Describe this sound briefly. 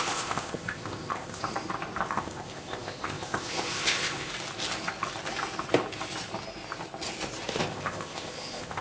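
Four-grain flake porridge boiling in a stainless steel pot on an electric hob.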